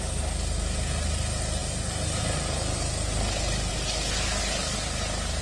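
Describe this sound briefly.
Air ambulance helicopter taking off.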